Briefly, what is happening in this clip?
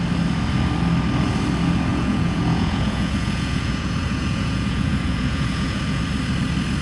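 A motor engine running steadily, with a few steady whining tones over its drone.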